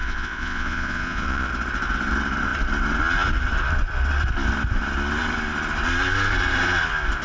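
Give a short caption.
Suzuki RM250 two-stroke single-cylinder dirt bike engine under way.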